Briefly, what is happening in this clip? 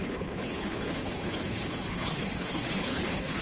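Freight train of boxcars and covered hoppers rolling past at close range, a steady rumble and clatter of steel wheels on the rails.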